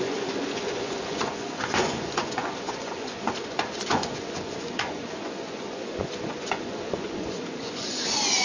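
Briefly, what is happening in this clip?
Large silver-faced panels being handled and pressed against a wooden frame.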